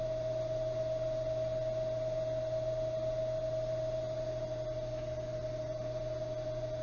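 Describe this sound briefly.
Electric potter's wheel motor running under a pot being thrown, with a steady whine over a low hum.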